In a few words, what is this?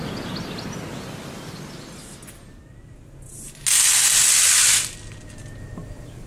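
pouring chickpeas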